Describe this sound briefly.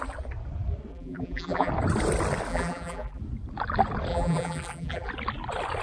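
Kayak paddle strokes.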